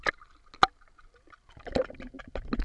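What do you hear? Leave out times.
Muffled swimming-pool water heard from underwater through an action camera's waterproof case: bubbling and sloshing.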